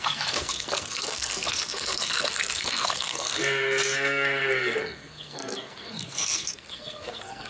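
A cow moos once, a steady call of about a second and a half, midway through. Before it comes a dense wet crackle of boiled snail meat being rubbed by hand with coarse salt on a stone slab.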